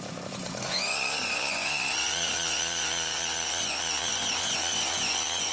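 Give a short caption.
Small petrol engine of a CY80 mini power tiller idling.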